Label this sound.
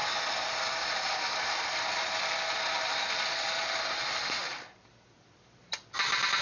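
toy tank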